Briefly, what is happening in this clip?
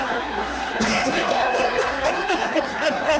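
People laughing and chuckling over voices, with a run of sharp clicks.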